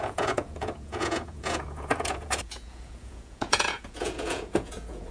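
Irregular metallic clinks and clatter of small steel screws being dropped onto a tabletop pile and a screwdriver being set down, with the VCR's sheet-metal bottom cover being handled.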